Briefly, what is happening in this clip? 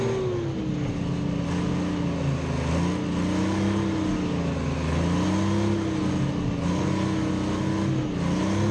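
Detroit Diesel 3-53 three-cylinder two-stroke diesel in a Clark 664B skidder, running hard.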